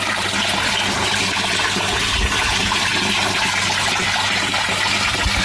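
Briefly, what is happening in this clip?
Water from a homemade pond filter's return outlet pouring into a koi pond: a steady splashing and trickling.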